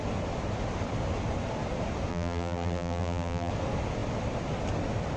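Mountain stream rushing over boulders: a steady, loud wash of water.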